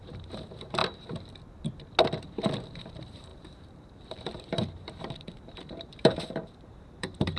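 Irregular knocks and clicks of handling in a bass boat, a handful of sharp taps spread unevenly, the sharpest about six seconds in.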